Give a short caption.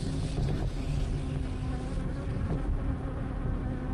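Electric bike motor humming under way, its pitch shifting a few times with speed, over a steady low rumble of wind on the microphone.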